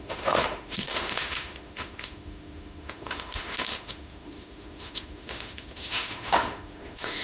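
Pages of a large, glossy picture book being turned, with quiet paper rustling and a scattering of short crinkles and crackles.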